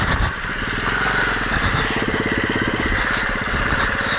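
Nitro Sky 125cc pitbike's single-cylinder four-stroke engine running at a steady throttle while riding. There is a short dip in level about half a second in, then an even engine note.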